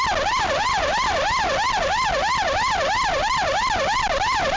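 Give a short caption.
Ambulance siren heard from inside the ambulance while it drives.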